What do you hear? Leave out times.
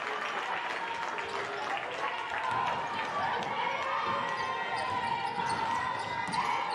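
Basketball being dribbled on a hardwood court during a game, with players' and spectators' voices calling out throughout, echoing in a large sports hall.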